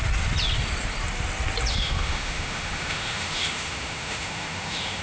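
A bird repeating a short, falling chirp every second or so, over a low rumble that fades about halfway through.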